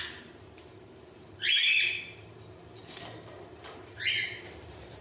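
Female cockatiels calling: three short, high chirping calls, a faint one at the very start, the loudest about two seconds in and lasting about half a second, and another about four seconds in.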